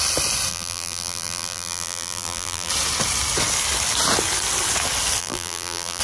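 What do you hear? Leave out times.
Chopped green peppers frying in oil in a frying pan over a wood fire.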